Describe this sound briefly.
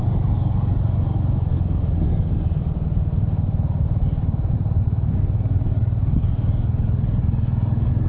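Royal Enfield Hunter 350's single-cylinder engine and exhaust running steadily at cruising speed from the rider's seat, a new engine still being run in. Wind noise comes through, damped by a wind muff on the microphone.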